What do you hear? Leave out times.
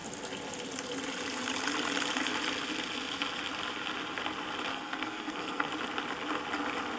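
Tap water running in a steady stream into a bucket of car shampoo, filling it and whipping up suds.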